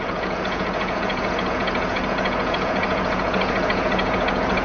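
Narrowboat's diesel engine running steadily at low cruising speed, an even mechanical beat.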